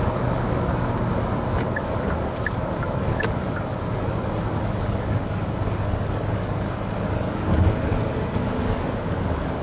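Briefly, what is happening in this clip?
Cabin noise of a 2021 Hyundai Santa Fe cruising on a wet road: a steady low drone from the 2.2-litre diesel and the tyres.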